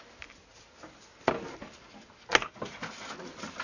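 Three sharp bangs about a second apart, the second the loudest: noises made on purpose to get young puppies used to sudden sounds.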